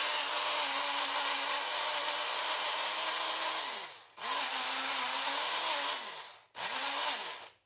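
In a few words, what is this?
blender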